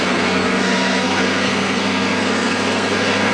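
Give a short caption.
Scania R560's straight-piped V8 diesel running steadily with a low drone, heard from inside the cab while the truck drives.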